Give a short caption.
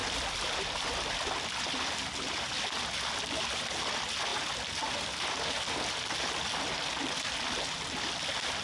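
Water pouring and splashing off a turning wooden waterwheel into a pond, a steady rushing with many small splashes and drips.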